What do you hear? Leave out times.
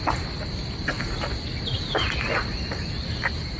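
Crickets singing a steady, high-pitched trill, with a handful of short, sharp chirps scattered over it.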